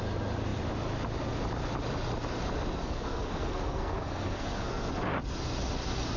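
Steady wind rushing over the microphone of a moving motorcycle, with a low engine rumble beneath it.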